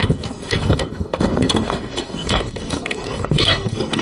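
Irregular metallic clicking and clattering of metal refrigerator casters and their hardware being handled, with one sharper knock about three and a half seconds in.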